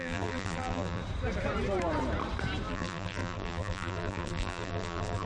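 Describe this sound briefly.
Pickleball paddles hitting a plastic pickleball, and the ball bouncing on the hard court: repeated sharp pops at irregular intervals, with players' voices in the background.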